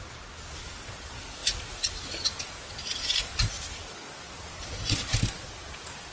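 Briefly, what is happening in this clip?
Mora 122 carving knife slicing short cuts into a basswood block: irregular scrapes and snicks.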